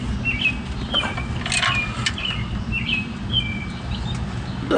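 A small bird chirping repeatedly, short high chirps about twice a second. A few sharp clicks about two seconds in come from a wrench on the oil drain plug being snugged up.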